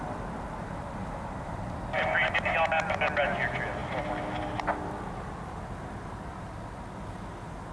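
Diesel locomotive of an approaching CSX freight train running with a steady low rumble. About two seconds in, a thin, narrow-sounding burst of voice cuts in for nearly three seconds, like radio chatter.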